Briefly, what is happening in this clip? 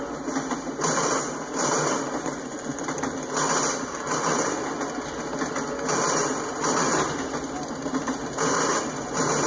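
Freight train of autorack cars rolling past at low speed.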